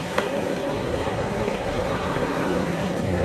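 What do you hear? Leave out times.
Steady outdoor background noise with a low, even hum and a few sharp clicks.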